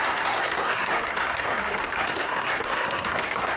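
A crowd applauding, many hands clapping steadily.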